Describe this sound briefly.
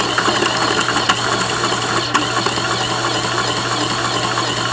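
Lego shredder's plastic gears and cutter rollers running with a dense, steady clatter of small clicks as they chew aluminium foil bits.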